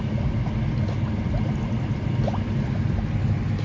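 Water running and bubbling into plastic fry trays from a pumped PVC supply line, with a few small gurgles, over a steady low mechanical hum.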